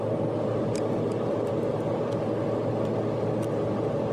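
Steady droning background noise, with a few faint metallic clicks of small picks prying at a snap ring on a tractor transmission's gear shaft.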